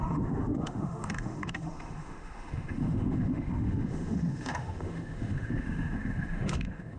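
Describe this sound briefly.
Muffled underwater water noise picked up by a submerged camera moving through lake weeds.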